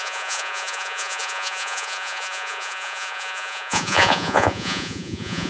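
Hairbrush drawn through long hair, a faint scratchy brushing with fine ticks. A little after three and a half seconds in, two louder brief rustles as the hair is worked and tossed with the hands.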